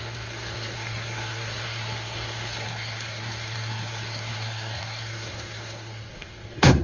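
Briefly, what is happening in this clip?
Subaru Pleo's small four-cylinder engine idling steadily with the bonnet open.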